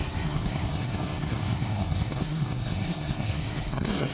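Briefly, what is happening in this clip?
A 2008 Harley-Davidson Street Glide's Twin Cam 96 V-twin idling steadily through aftermarket Screaming Eagle pipes, with an even, low firing pulse.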